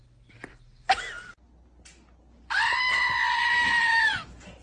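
An animal's cry: a short rising squeal about a second in, then one long, steady, high-pitched scream lasting under two seconds.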